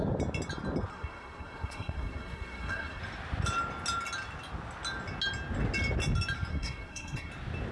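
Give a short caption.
Wind chimes ringing and clinking irregularly in a gusty wind ahead of a thunderstorm.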